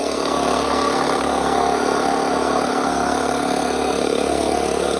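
An engine idling steadily: an even, low drone that grows a little louder over the first second and then holds.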